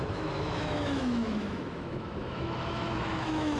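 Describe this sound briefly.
A string of race cars passing at full speed, one close behind another, each engine note falling in pitch as the car goes by.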